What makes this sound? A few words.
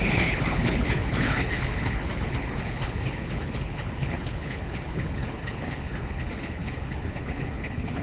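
diesel locomotive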